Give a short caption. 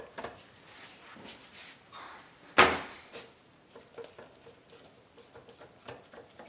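Handling noise as a silicone mat is pressed and settled into the bottom of a plastic soap loaf mold: soft rubbing and small taps.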